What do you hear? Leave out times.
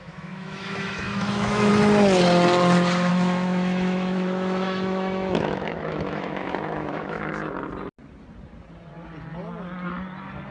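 Rally car's engine at full throttle, coming closer with a drop in pitch at each upshift and a steady high note as it passes close by. After a sudden break the car is heard further off, the engine note rising and falling through gear changes.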